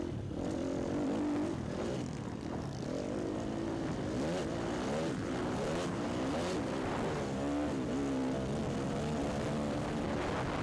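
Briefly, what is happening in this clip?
Dirt bike engine heard up close from the onboard camera, revving up and down again and again as the rider works the throttle and shifts through the gears.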